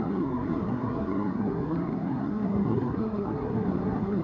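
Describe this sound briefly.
Santiago Metro NS-16 rubber-tyred train running: a steady rumble with a faint motor whine above it, heard from on board.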